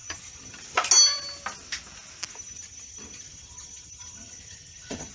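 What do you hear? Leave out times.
Steady background hum and faint hiss with scattered sharp knocks and clicks.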